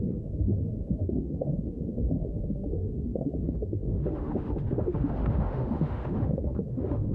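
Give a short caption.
Low underwater rumble with faint scattered ticks and a faint steady hum.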